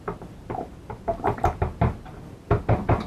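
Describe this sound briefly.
Stick blender's head knocking and clattering against a plastic mixing bowl as it is worked through raw soap mixture.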